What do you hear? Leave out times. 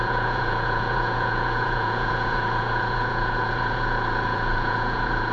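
A vehicle running steadily along a road, heard from a camera mounted on it.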